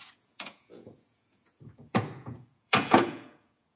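A series of knocks and thunks: a sharp click about half a second in, then the loudest thunks about two and three seconds in.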